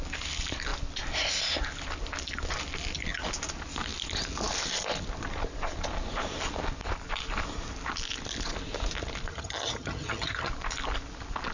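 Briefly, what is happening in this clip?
Close-miked eating of mutton curry and pulao by hand.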